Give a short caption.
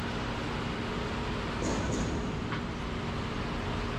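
Potato harvest conveyor belt and spiral cleaning rollers running, a loud, steady mechanical din with a low, even hum and a few light clicks. It carries the last potatoes and dirt through the machine.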